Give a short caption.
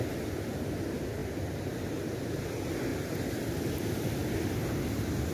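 Rough sea surf crashing and churning against rocks, with wind buffeting the microphone. The sound shifts suddenly in level several times.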